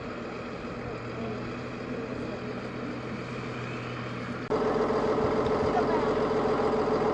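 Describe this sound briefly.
Case IH Puma tractor's diesel engine running steadily.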